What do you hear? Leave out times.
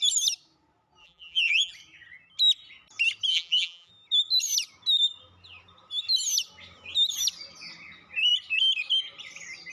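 Oriental magpie-robin singing in full voice.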